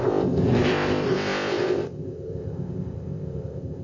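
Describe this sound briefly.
Off-road trophy truck engine at high revs, rising and falling in pitch as the truck accelerates and lifts off.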